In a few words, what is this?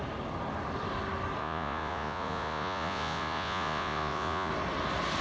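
fire engine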